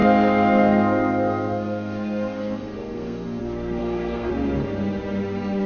Bebelpl., Berlin, Allemagne - Attending the Opera
Die Zauberflöte at the Staatsoper, Berlin. Attendance ambiance, orchestra tuning, crowd clapping and first bars of overture.
Recorded with Roland R-07 + Roland CS-10EM (binaural in-ear microphones)
Deutschland